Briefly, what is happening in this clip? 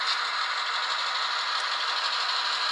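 Sound decoder of an Athearn HO-scale GP38-2W model locomotive playing a diesel engine running steadily, thin with no deep bass.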